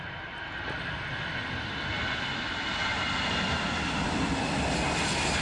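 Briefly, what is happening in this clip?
Airbus A320 twin-jet engines at takeoff thrust as the airliner rolls past, lifts off and climbs away.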